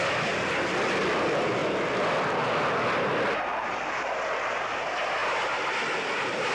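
Jet engine noise of two Sukhoi Su-27 fighters taking off, their twin Lyulka AL-31F turbofans at high power. It is a loud, steady rushing noise that changes abruptly in tone about three and a half seconds in, losing its highest part.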